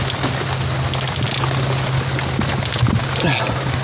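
Steady rain falling on wet surfaces, with a low steady hum beneath. Sharp clicks from a hand tool working on the boiler's PEX and brass fittings come in a quick run about a second in and a few more near the end.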